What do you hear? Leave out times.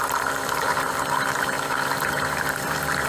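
Hot water from a Mr. Coffee BVMC-KG5 single-serve coffee maker pouring in a thin steady stream and splashing into a ceramic mug as it fills, over a steady low hum. The brew is running freely now that the machine's kettle has been cleaned of lime scale.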